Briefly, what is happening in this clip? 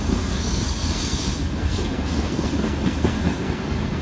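Freight train wagons rolling past on the rails.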